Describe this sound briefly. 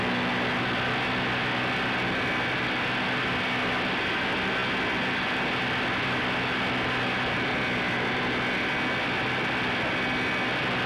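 Electric motor and propeller of a radio-controlled ParkZone Super Cub model plane in flight, heard from a camera mounted on the plane: a loud steady whine over a constant rush of noise, its pitch shifting slightly a few times with the throttle.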